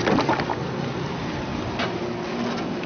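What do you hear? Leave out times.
Chevy Astro van's hood being opened.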